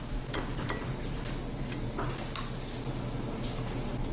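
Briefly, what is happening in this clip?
Clatter of a plate and utensils being handled while plating food.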